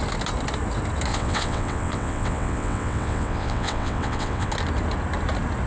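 Scattered light metallic clicks and clinks from the steel parts of a small folding grill being handled and settled into place, over a steady low rumble.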